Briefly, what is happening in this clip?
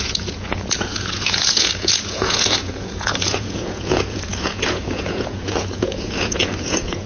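Crisp lettuce leaf being bitten and chewed.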